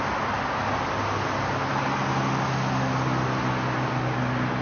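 Motor vehicle engine running steadily at idle, a low even hum, over a steady background of road traffic noise.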